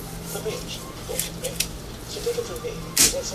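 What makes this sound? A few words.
card pack wrapper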